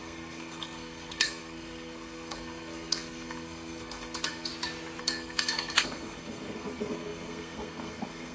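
Small metal spatula clinking and scraping against a small ceramic bowl while stirring thick black royal icing: one sharp clink about a second in, then a run of quicker clinks from about five seconds on, easing into softer scraping. A steady low hum underneath stops about two-thirds of the way through.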